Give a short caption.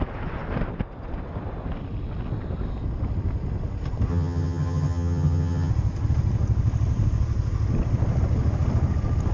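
Wind rushing over the microphone of a motorcycle-mounted camera as the motorcycle rides along, its engine running underneath.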